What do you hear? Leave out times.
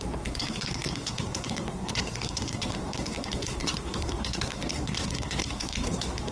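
Fast, continuous typing on a mechanical keyboard with Gateron optical silver linear switches lubed with 205g0 on the stems, under PBT keycaps: a dense stream of keystrokes broken by a few brief pauses.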